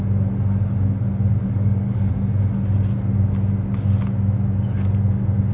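A steady low hum, like a machine or an electrical appliance running, with a few faint soft taps partway through.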